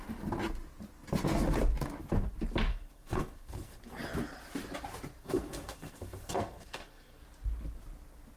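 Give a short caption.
Cardboard boxes being handled and moved: irregular rubbing, scraping and rustling with several louder knocks, over a faint steady hum.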